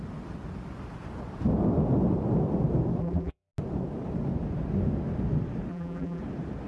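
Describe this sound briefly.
Thunder from a lightning storm.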